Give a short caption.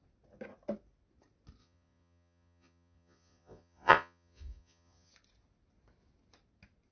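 Trading cards being handled, faint rustles and slides.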